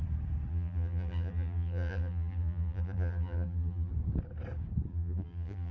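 A bird calling in several short runs of repeated notes, over a steady low rumble.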